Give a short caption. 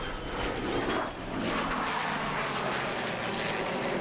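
F-35 fighter jet and P-51 Mustang flying past together, their engine noise sweeping down in pitch as they pass.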